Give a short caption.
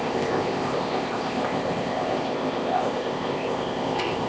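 Electric local train running on the line, heard from inside the front car.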